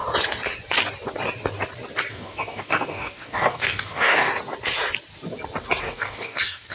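Close-miked chewing of a handful of rice and chicken curry eaten by hand: many sharp mouth clicks at an uneven pace, with a longer, louder mouth noise about halfway through.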